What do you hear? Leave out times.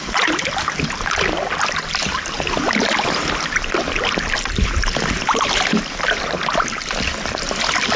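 Kayak paddle strokes in calm sea water: the blades dip and pull, and water drips and splashes off them at each stroke, with a trickle of water along the hull.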